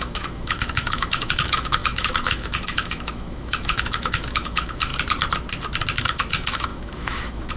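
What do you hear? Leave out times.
Continuous typing on a split Ergodox Infinity mechanical keyboard with vintage Cherry G80-1813 MX Blue switches and DSA keycaps: a dense stream of clicky key presses.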